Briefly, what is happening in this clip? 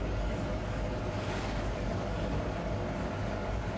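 Engine and road noise inside a moving bus.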